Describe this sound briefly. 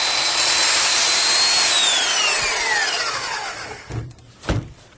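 Porter-Cable belt sander sanding a rough-sawn oak beam: a steady high motor whine over the hiss of the belt on the wood.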